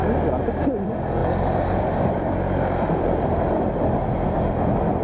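Small motor scooter's engine running steadily while being ridden, under heavy wind rumble on the microphone.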